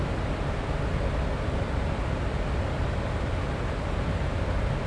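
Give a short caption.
Steady, even rushing noise with a deep rumble underneath, unchanging throughout.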